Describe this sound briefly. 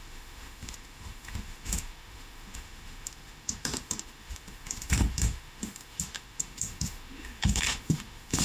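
Irregular clicks, knocks and light clatter as screen-press clamps are taken off a tablet and set down on a silicone mat.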